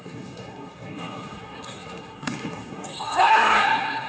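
Sneakers squeaking and feet thudding on a sports-hall floor as players run, echoing in the large hall. Near the end comes a short, loud shout from a nearby player.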